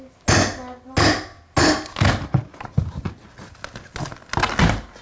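Wainscot trim boards being pried off a wall with a metal trim-removal pry bar: about half a dozen sharp, irregular knocks and taps, the last few bunched together near the end.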